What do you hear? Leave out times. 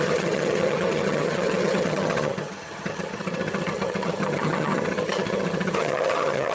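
Electric hand mixer running, its beaters whirring through thick cake batter.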